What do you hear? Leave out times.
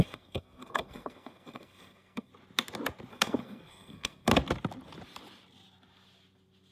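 Kitchen items being handled.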